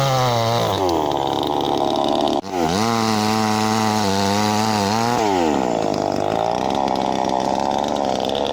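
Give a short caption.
Two-stroke petrol chainsaw cutting eucalyptus trunks. The engine note rises and falls over and over as it is throttled up and dragged down in the cut.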